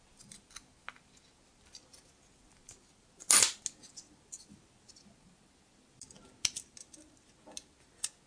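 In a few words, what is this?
pocket knife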